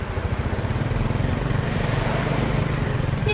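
Small motorcycle engine running steadily under its riders, a fast even pulsing, with a brief high tone just before the end.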